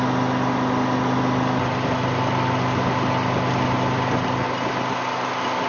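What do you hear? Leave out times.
Detroit Diesel engine powering a Frick circular sawmill, running steadily with a constant low hum.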